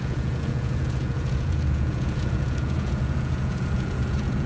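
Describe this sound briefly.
Iveco Stralis 450 truck's six-cylinder diesel engine pulling steadily at motorway cruising speed, heard inside the cab as an even, low drone.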